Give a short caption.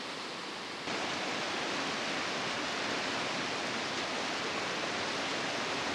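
A 4x4 driving along a rocky riverbed through shallow water: low engine and drivetrain rumble with splashing and scattered knocks.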